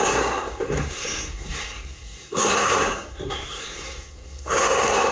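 A person breathing hard from the effort of dumbbell sit-up crunches: three noisy exhales about two seconds apart.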